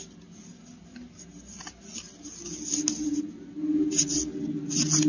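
Small glossy oracle cards sliding and brushing against each other as a deck is fanned through by hand, with a few short swishes in the second half. A faint steady low hum sits under it from about halfway.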